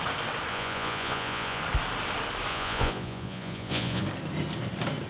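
Vegetable stir fry sizzling steadily in a frying pan. After about three seconds the sizzle gives way to hot water being drained from a steel pot of cooked quinoa into a sink, with a few light knocks of the pot and lid.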